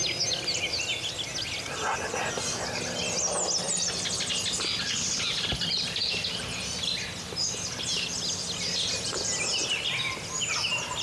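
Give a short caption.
Dawn chorus of many songbirds, a dense run of chirps and trills.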